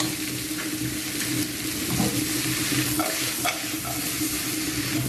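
Vegetables sizzling in a nonstick pan over high heat, with a steady hiss. The food is being stirred with a wooden spatula and the pan tossed, giving scattered light taps and scrapes against the pan. A steady low hum runs underneath.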